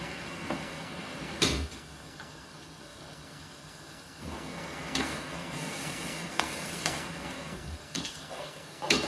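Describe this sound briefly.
Festival dumplings deep-frying in a stainless steel pot of oil, a steady sizzle that swells and eases in stretches. A few sharp knocks stand out over it.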